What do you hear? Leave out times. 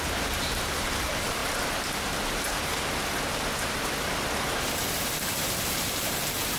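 Steady rain falling, with a few louder drops.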